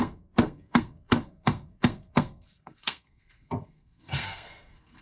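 Hammer blows struck upward inside a boat's fridge compartment while the fridge is being dismantled: a quick run of about seven strikes, roughly three a second, then a few slower blows, with a brief scraping about four seconds in.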